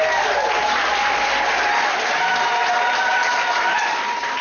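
Audience applauding a belly dance performance as it ends, with long high-pitched cries held over the clapping.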